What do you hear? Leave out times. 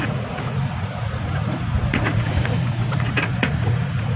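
Handling of a spring-type M1911A1 airsoft pistol and its pellets: a few scattered light clicks and knocks.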